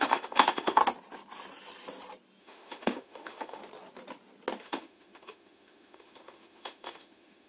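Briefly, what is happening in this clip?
Plastic wrapping and card packaging of a 120 mm PC case fan being handled and opened.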